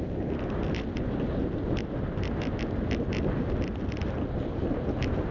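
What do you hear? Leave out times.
Heavy wind rushing over the camera's microphone during a fast ski descent, with the skis scraping and chattering over packed snow in many short sharp clicks.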